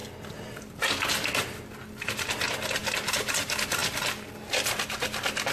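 A wet, soapy sock scrubbed and squeezed between hands: several stretches of crackly rubbing and squishing of foamy wet fabric, a second or two each, with short pauses between.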